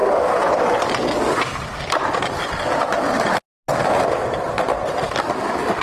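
Skateboard wheels rolling on concrete: a loud, rough, steady roll with scattered small clicks. It breaks off for a moment of silence about three and a half seconds in, resumes, and eases off near the end with one sharper knock.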